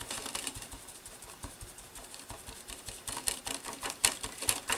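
A small sponge dabbing yellow paint through a plastic stencil onto paper: a run of quick, light taps, sparse at first and busier from about halfway.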